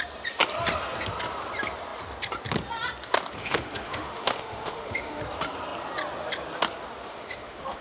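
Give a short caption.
Badminton rackets striking a shuttlecock in a long rally: sharp cracks at irregular intervals, with arena crowd noise rising and falling behind them.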